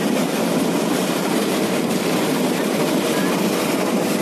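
A bus driving along the road, heard from on board: a steady mix of engine and road noise with no let-up.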